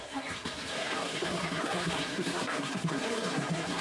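Water rushing and gurgling as an aquaponics gravel grow bed flushes, draining out through its siphon valve; it grows louder about a second in.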